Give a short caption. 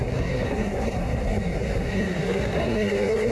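DJI F450 quadcopter's electric motors and propellers whining steadily in flight, heard from the on-board camera.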